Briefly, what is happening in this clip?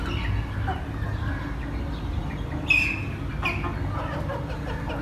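Young Aseel chickens clucking and giving short chirping calls scattered through.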